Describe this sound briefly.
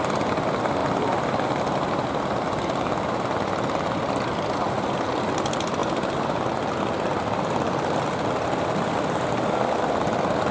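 Engines of several wooden fishing boats running steadily as they motor past, mixed with the wash of the sea.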